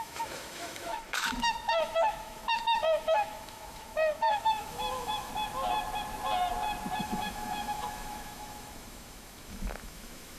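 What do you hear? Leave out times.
Swans calling.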